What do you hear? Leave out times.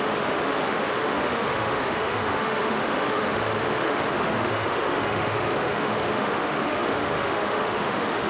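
Steady rumble and hiss of an R32 subway train standing at an underground station platform.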